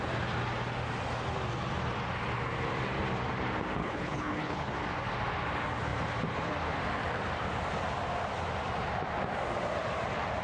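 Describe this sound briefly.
Aerial fireworks bursting at a distance: a handful of sharp pops scattered through, over a steady background noise with a low hum.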